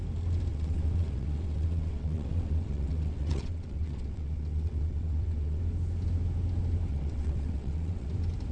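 Steady low drone of a Volvo FH truck's diesel engine, heard from inside the cab while driving, with one brief click about three seconds in.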